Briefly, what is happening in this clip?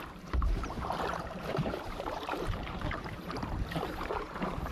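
Kayak paddle strokes in river water.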